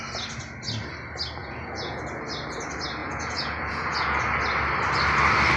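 Small birds chirping in a quick, repeated run of short, high notes, about three a second. A steady hiss grows louder in the second half.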